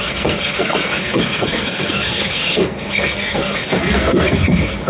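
Fishing reel being cranked against a hooked bass, whirring and clicking in short irregular bursts as the fish pulls on the line.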